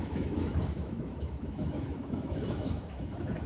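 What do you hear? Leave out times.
Freight train of autorack cars rolling past.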